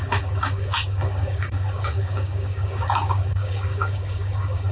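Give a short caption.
Small clicks, taps and scrapes of tweezers and fingers working on the small plastic and metal parts of a disassembled Canon 400D camera.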